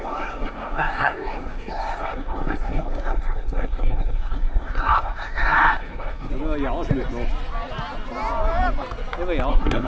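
Several voices calling and shouting across a football pitch during play, none of them close or clear enough to make out words, over a steady low rumble.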